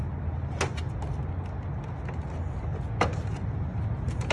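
A few sharp clicks and knocks from a hand handling the plastic storage compartment in the tank of a Zero electric motorcycle, as the charging cable is taken out, over a steady low rumble.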